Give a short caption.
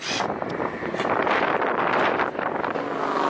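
Cordless drill driving screws through steel roof ridge capping in several separate runs, with short pauses between them.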